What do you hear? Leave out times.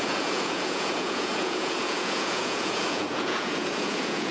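Circular sawmill machinery running: a steady, dense mechanical din.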